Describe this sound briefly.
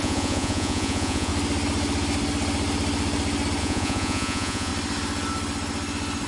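Large band sawmill running with a steady motor hum, its blade hissing through hard teak planks as they are resawn, the cutting noise shifting a little as each board is fed through and repositioned. The saw is working hard in the very hard teak, with a blade the uploader calls blunt.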